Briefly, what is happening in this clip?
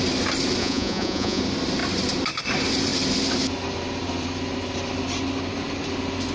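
Diesel engines of demolition excavators running steadily, with clattering and clinking of broken concrete and masonry rubble being struck and moved.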